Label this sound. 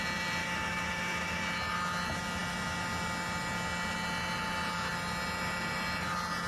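electric motor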